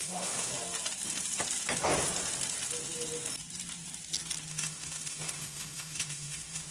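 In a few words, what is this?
sizzling food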